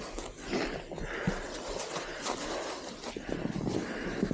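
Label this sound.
skier in snow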